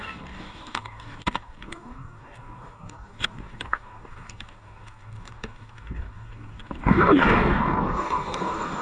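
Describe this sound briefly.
A scuba diver breathing underwater through a regulator.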